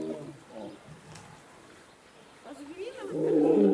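Lion growling in a squabble in which the dominant male is intimidating a younger lion. One short growl comes at the start, and a longer, louder one builds from about three seconds in.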